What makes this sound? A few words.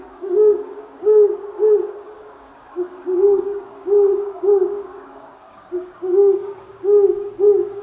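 dog, owl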